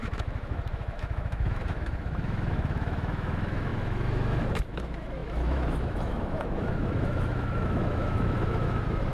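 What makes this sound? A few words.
motorcycle engine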